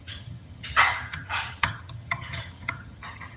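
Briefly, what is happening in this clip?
Small plastic Lego bricks clicking and tapping as they are handled, pressed together and set down on a wooden table.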